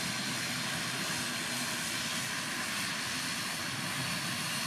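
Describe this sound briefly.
Twin Pratt & Whitney PW127M turboprop engines of an ATR 72-600 running steadily at taxi power while the aircraft taxis: a constant propeller drone made of many steady tones layered together.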